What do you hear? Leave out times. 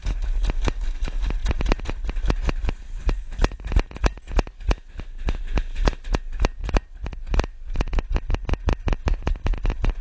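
Toboggan sled running down a steel summer toboggan trough: a steady low rumble with dense rattling knocks as the sled jolts along the metal channel.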